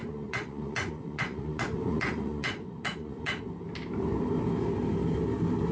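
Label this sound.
hammer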